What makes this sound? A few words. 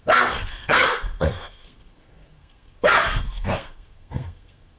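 dog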